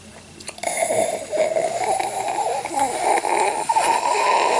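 A raspy, drawn-out growling groan in a human voice, wavering in pitch, starting about half a second in and breaking off near the end before a second groan begins.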